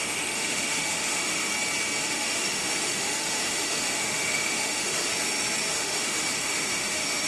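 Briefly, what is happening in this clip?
Aircraft cabin noise.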